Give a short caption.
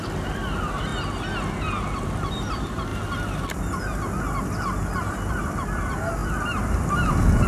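A flock of birds calling all at once, a dense chatter of short repeated calls.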